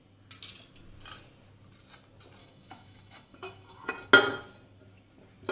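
Stainless steel pan knocking and shifting on a granite countertop as it is rubbed with oil by hand, with short metallic clatters and rings; the loudest clang comes about four seconds in.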